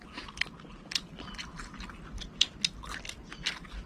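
People chewing and biting rice-paper rolls of steamed fish and herbs: faint, scattered mouth clicks and smacks.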